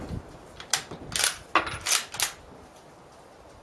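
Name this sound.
rifle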